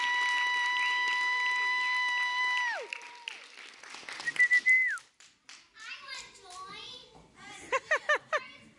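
Young cast's voices hold the final sung note of a pirate chorus for about three seconds, ending in a downward slide. A few brief loud shouts follow, then a short burst of laughter in four quick 'ha's amid children's voices.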